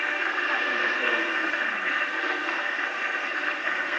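Audience applauding in a large hall, a steady wash of clapping.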